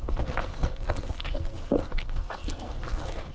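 Close-miked eating: chewing and lip smacking, with fingers squishing and mixing rice into beef innards curry. It comes as a dense run of short clicks and smacks.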